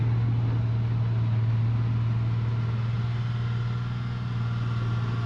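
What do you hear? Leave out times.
Caterpillar D3C LGP crawler dozer's diesel engine running steadily as the machine drives away.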